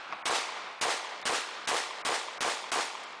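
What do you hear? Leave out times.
Caracal F 9mm pistol firing eight shots in quick succession with Russian Tula military surplus rounds.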